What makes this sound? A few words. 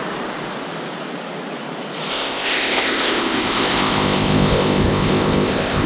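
ocean surf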